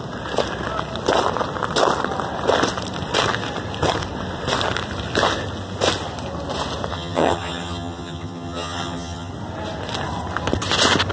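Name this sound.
footsteps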